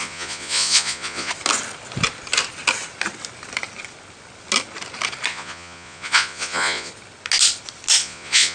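Back case of a Blu Studio Energy phone being fitted and pressed along its edges: scattered light clicks and handling rustle, then three sharper snaps about half a second apart near the end as the case's clips snap into place.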